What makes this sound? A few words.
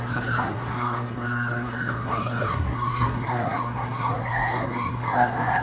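puppy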